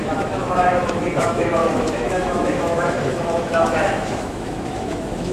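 Horses' hooves clip-clopping at a walk on the paddock surface, under people talking.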